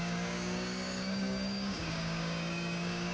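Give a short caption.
Porsche 911 GT3 Cup's flat-six engine at race pace, heard from inside the cockpit.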